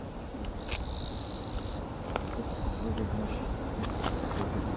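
Insects buzzing with a high, steady tone that comes in a burst of about a second, starting about a second in, with fainter calls later, over a low rumble that slowly grows louder.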